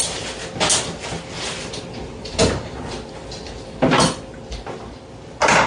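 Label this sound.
PVC pipe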